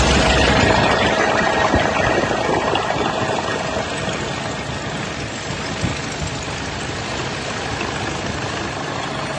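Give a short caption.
Helicopter engine and rotor noise heard from inside the cabin.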